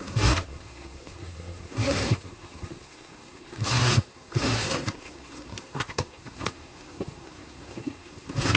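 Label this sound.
sewing machine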